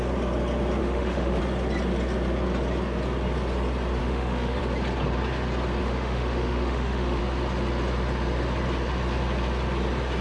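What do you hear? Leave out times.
Yanmar compact tractor's diesel engine running steadily while pulling a hay rake.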